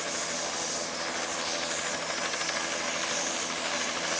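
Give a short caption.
Turbine helicopter setting down, its rotor loud and pulsing.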